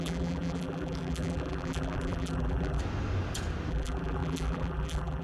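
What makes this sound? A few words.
jet engine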